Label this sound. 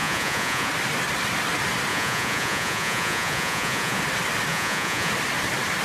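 rain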